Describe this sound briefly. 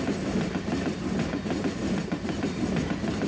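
An iron-ore freight train passing.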